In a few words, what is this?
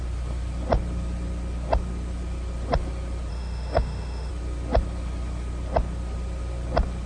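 clock tick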